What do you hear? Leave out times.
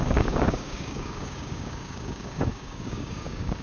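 Motorcycle running as it is ridden.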